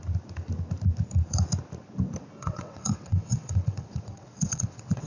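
Typing on a computer keyboard: a run of quick, irregular key clicks with a short pause midway.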